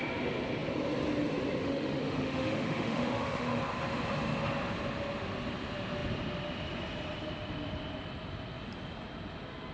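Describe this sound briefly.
Berlin S-Bahn Class 480 electric multiple unit pulling out of the station and accelerating away.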